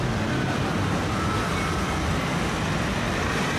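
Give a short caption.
City street traffic: a steady wash of car engines and tyres at an intersection.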